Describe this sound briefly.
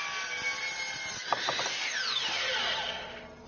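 Electric miter saw cutting a wooden board.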